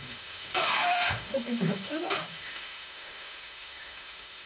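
Noodles, vegetables and shrimp sizzling as they are stir-fried on a hot black grill pan, with a metal spatula scraping and tossing the food. About half a second in there is a loud burst of sizzling and scraping, then a sharp click. After that it settles to a steadier, quieter sizzle.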